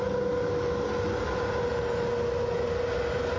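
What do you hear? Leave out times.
A PKP Intercity EP07 electric locomotive moving off with its passenger train.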